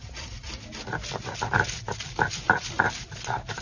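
Stone muller rubbed back and forth on a flat grinding stone (shil-nora), crushing spinach leaves into a paste. A rhythmic scraping of about three strokes a second becomes clear about a second in.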